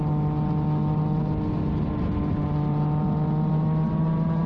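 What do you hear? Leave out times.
Yamaha XSR900's inline-three engine through an Arrow aftermarket exhaust, heard close to the silencer while riding: a steady exhaust drone whose pitch climbs slowly.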